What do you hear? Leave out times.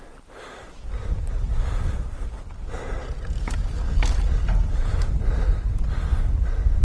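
Mountain bike riding over sandstone slickrock, heard from a camera mounted on the bike: tyres rolling on rock with clicks and rattles from the bike.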